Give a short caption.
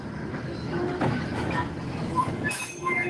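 Vintage passenger carriages rolling away behind a steam locomotive, wheels clacking over the rail joints with brief flange squeals, the rumble slowly fading as the train draws off.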